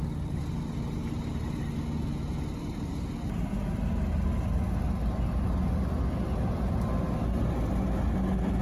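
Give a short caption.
City buses driving past, engines running with tyre noise; the loudest pass.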